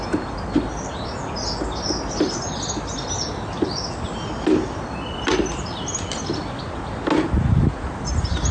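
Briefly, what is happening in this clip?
Irregular sharp knocks and clicks of a screwdriver and wooden bird-box parts being handled and fitted on a workbench, about a dozen spread unevenly over the time. Small birds twitter faintly in the background.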